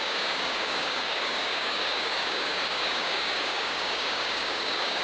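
Fast-flowing river swollen by rain, a steady rush of turbulent water.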